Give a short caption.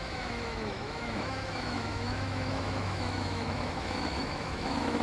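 Husqvarna Power Axe 350i battery chainsaw cutting through a thick log, its electric motor whining under load with the pitch wavering as the bar is worked through the wood.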